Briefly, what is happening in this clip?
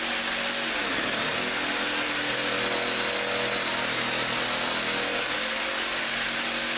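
Electric jigsaw cutting through a hard kitchen worktop, its motor running steadily under load with a slightly wavering pitch; the worktop material is hard and quickly dulls the blade.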